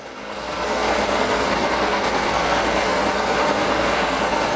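Caterpillar 977K track loader's diesel engine running just after catching on a hard start, its sound building up over about the first second and then holding steady at idle.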